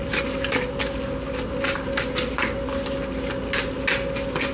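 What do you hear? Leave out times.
A tarot deck being shuffled by hand: irregular soft clicks and slaps of cards sliding against each other.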